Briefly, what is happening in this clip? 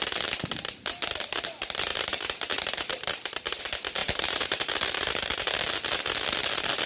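Ground fountain firework spraying sparks: a steady hissing with dense crackling throughout, and a few spells of thicker, sharper crackle.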